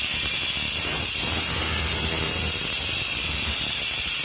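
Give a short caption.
DeWalt angle grinder with a cutoff wheel cutting through a rusty steel rod, throwing sparks.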